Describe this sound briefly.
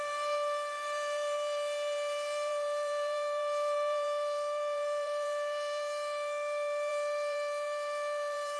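Sentry 14V outdoor warning siren sounding a steady tone during its monthly test, held at one pitch with only slight slow swells in loudness.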